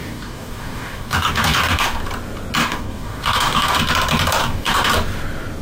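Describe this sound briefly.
Typing on a computer keyboard in short runs of quick keystrokes, entering a username and password.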